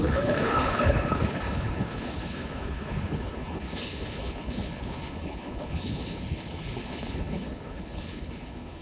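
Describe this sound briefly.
Train rolling slowly over the station tracks.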